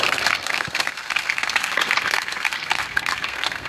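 Spectators' applause at a tennis match as a point ends: many hands clapping quickly and densely, thinning out near the end.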